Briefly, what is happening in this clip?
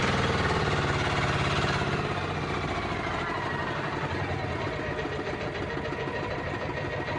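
Outrigger fishing boat's engine running loud and steady.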